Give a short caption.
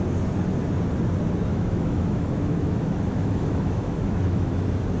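Shopping-mall concourse ambience: a steady, even rumble and hiss with no distinct events standing out.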